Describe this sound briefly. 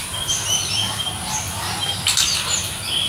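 Small birds chirping: many short, high, quick calls scattered throughout, over a faint steady high-pitched tone.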